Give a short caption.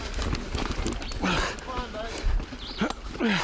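Niner Jet 9 RDO mountain bike climbing a dirt trail.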